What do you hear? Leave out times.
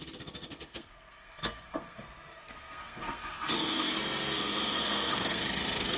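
Self-piercing rivet gun pressing rivets into the aluminium bedside.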